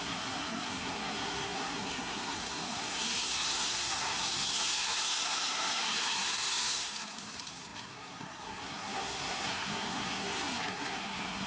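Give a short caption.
Caterpillar 330C long-front excavator's diesel engine running steadily under load while it works its boom.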